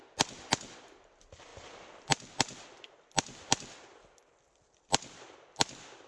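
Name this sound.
gunshot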